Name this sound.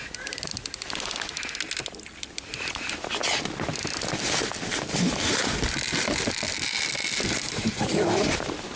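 fishing reel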